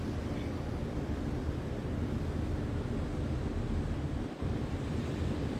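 Steady wind noise buffeting the microphone, with a heavy low rumble, cutting off suddenly near the end.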